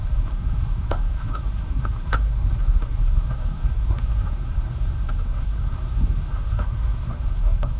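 Marker writing on paper, faint scratching with a few light taps, over a steady low hum.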